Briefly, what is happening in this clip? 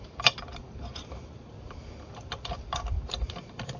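Irregular small metallic clicks and clinks of the gears and shafts of a Suzuki RM85 gearbox being handled and fitted into the crankcase half, with a few sharper knocks.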